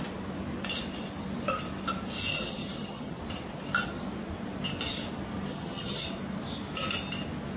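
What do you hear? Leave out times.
Wooden muddler pounding coriander leaves in a stainless-steel cocktail shaker, giving irregular knocks and metallic clinks.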